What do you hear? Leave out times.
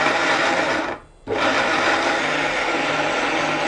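Orpat 1200-watt mixer grinder running at full speed in its stainless steel jar, grinding ginger with a little water into paste.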